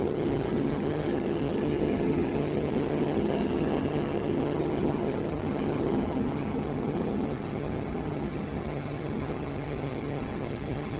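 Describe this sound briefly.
Vienna U-Bahn trains standing in an underground station.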